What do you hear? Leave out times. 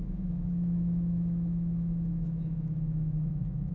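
Lamborghini engine heard from inside the cabin as the car is driven.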